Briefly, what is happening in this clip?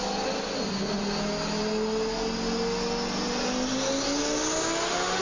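Twin-turbo Lamborghini Gallardo V10 engine running at a steady pitch.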